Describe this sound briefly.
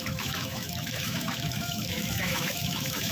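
Sea water splashing and lapping among the bamboo poles and net lines of a fish-trap platform, with a few sharper splashes.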